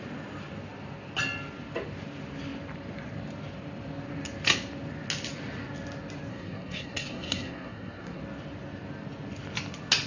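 A kitchen knife cuts a drumstick (moringa pod) into pieces over a stainless steel plate: about a dozen sharp clicks and clinks at irregular spacing, one of them with a short metallic ring.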